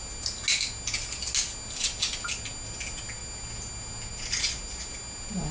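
An eggshell cracking sharply at the start, then small scattered clicks and scrapes of the shell halves as the yolk is passed between them to drain off the white.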